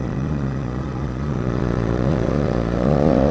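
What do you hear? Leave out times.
Royal Enfield Continental GT 650's parallel-twin engine pulling under acceleration.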